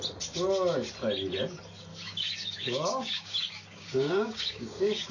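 Many budgerigars chattering and squawking without a break. About five short, wordless rising-and-falling sounds from a man's voice come at intervals over it.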